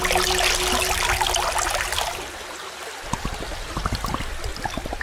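Water splashing and gurgling as a leather waterskin is dipped into shallow water and fills, the gurgling growing denser about halfway through.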